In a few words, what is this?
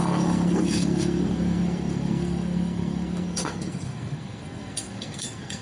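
motorcycle engine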